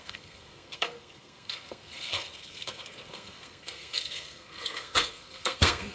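Scattered light knocks and clatter, with two louder thumps about five and six seconds in.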